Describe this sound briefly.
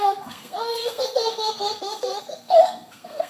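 Baby laughing hard in repeated bursts of giggles and belly laughs.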